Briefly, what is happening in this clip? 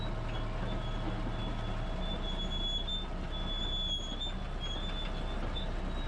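Komatsu D275A-2 crawler dozer driving on its steel tracks: the diesel engine runs steadily.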